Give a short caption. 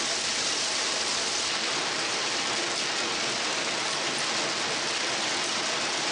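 Hail and heavy rain pelting pavement and grass.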